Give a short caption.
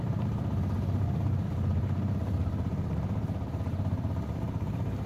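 Small wooden river boat's engine running steadily under way, an even drone that holds the same pitch throughout.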